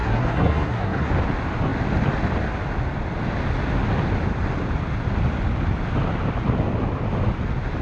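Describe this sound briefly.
Wind rushing over the microphone and tyre and road noise from a car on the move.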